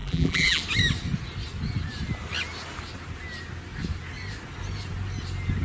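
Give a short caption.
Nanday parakeet calling.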